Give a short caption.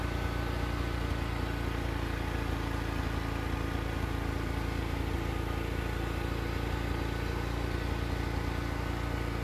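Lawn tractor engine running steadily at a constant pitch while the tractor drives along, heard close up from the seat.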